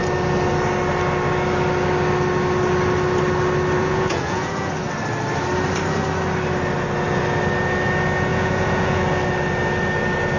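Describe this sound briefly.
M1031 CUCV's 6.2-litre diesel V8 running steadily at governed speed, driving its PTO generator, which is putting out 60 Hz. Steady whining tones sit over the engine note.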